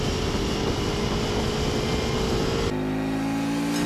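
Motorcycle engine pulling at road speed with heavy wind rush, its note climbing steadily. About three seconds in, the sound switches to the KTM Super Duke's V-twin heard close up: a lower, clearer engine note that also creeps up in pitch as it accelerates.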